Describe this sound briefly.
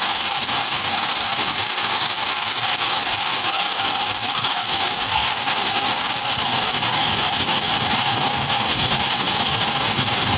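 Electric motors and spur gear of a twin-motor RC truck running steadily at full throttle on 3S.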